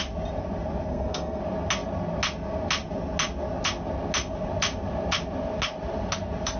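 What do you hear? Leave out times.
Hand hammer striking a hot steel razor blade on a small anvil.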